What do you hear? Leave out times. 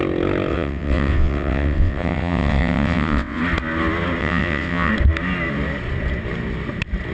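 A motocross bike's engine heard from on board, revving up and falling back again and again through the corners and straights of a dirt track, with a few sharp knocks from the bike over the ruts and bumps.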